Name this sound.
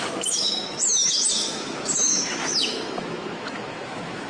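animal calls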